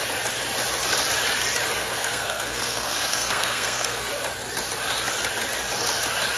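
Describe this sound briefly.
HO-scale slot cars on AFX Super G+ and Tomy Turbo chassis running laps on a plastic track: a steady high motor whine that rises and falls as the cars go round, over a steady hiss of the cars running in the slots.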